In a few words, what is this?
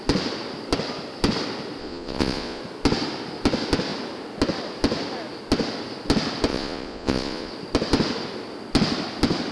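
firework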